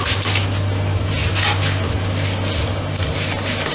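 Hand-held trigger spray bottle misting hair: several short, irregularly spaced spritzes of hiss.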